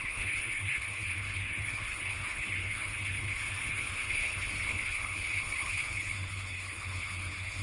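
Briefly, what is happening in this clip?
Motorcycle at road speed: a steady rush of wind and road noise over a low, even engine hum.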